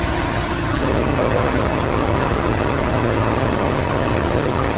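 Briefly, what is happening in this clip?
Steady churning and splashing of pond water from a paddlewheel aerator, with the low hum of its running motor.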